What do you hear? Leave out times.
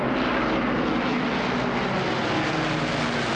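Propeller-driven WWII aircraft of the Battle of Britain Memorial Flight, an Avro Lancaster bomber with a fighter in formation, flying past low. The drone of their piston engines falls in pitch as they pass overhead.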